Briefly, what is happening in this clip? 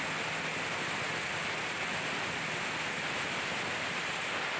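Plastic grinding machine (granulator) running, chopping plastic into granules: a loud, even rushing noise with a faint low hum under it.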